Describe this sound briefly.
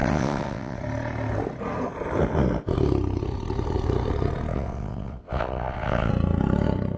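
Tiger roaring and growling in a series of long, loud roars broken by short pauses.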